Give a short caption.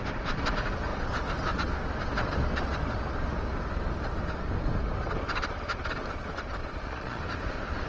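Hero Xpulse single-cylinder motorcycle riding over a rough trail: a steady low rumble with scattered knocks and rattles.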